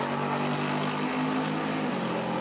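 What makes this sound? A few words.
race car engine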